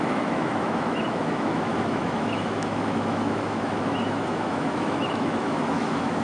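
Steady outdoor street ambience: a low, even hum of distant traffic, with a few faint high chirps spaced about a second apart.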